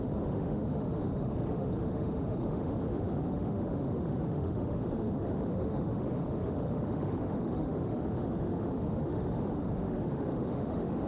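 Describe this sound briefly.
Twin-engine propeller airplane climbing out just after takeoff: a steady, unchanging drone of engines and propellers mixed with rushing air at the wing, with a faint thin high whine running over it.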